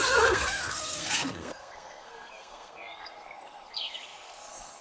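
Tent door zipper pulled open in one rasping run of under two seconds that cuts off abruptly. It is followed by quieter outdoor background with a few short bird chirps.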